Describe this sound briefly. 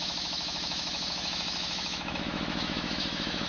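Belt-driven table circular saw ripping coconut wood into rafter strips.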